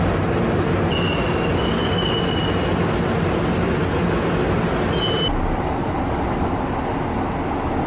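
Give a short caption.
Steady, loud running noise and rumble of a moving vehicle, cut into several clips.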